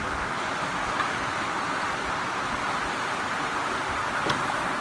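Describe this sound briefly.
Steady rushing of water running through a shallow river rapid.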